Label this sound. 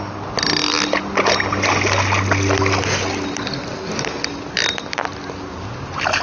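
fish splashing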